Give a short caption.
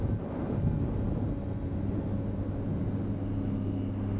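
Honda CBR600RR's inline-four engine running at steady cruising revs, with wind rushing over the microphone.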